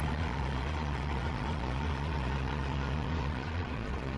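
Caterpillar C15 truck diesel idling steadily at about 700 rpm, then winding down about three and a half seconds in as it is shut off.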